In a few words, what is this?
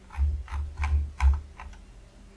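computer clicks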